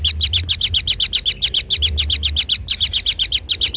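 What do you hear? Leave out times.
Kingfisher nestlings calling nonstop in a rapid, high, steady chirping trill, with a low intermittent rumble underneath.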